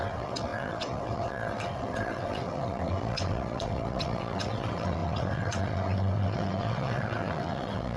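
Close-up chewing of a fried snack, with sharp, irregularly spaced mouth clicks, over a faint steady hum.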